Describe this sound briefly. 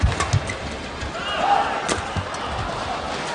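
Badminton rally.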